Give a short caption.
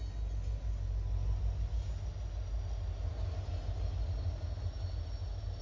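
Montana Rail Link diesel locomotives running as they pass and pull away along the track, a deep, steady engine sound that slowly fades.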